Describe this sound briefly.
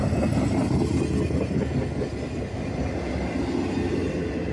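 Cars of an intermodal freight train rolling past: a steady rumble of steel wheels on rail, rising and falling gently, with faint thin high tones from the wheels.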